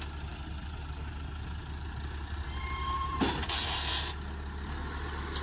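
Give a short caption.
JCB 3CX backhoe loader's diesel engine running steadily as the front loader bucket is raised and tipped over a dump truck.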